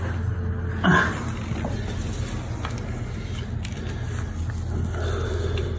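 A man's short grunt about half a second in, then a few faint clicks of handling as a nut is held under the metal frame of a stroller wagon while a screw is fitted, over a steady low hum.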